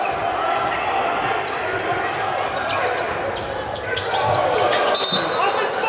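Live gym sound of a basketball game: a ball being dribbled on a hardwood court amid players' and spectators' voices in a large hall, with a short high squeak about five seconds in.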